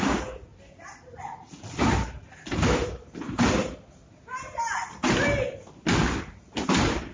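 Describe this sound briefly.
Gloved punches landing on free-standing heavy punching bags.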